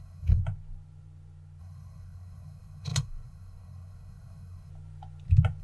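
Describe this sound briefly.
Five separate computer input clicks, some in quick pairs, from a mouse and keyboard being worked, over a steady low electrical hum.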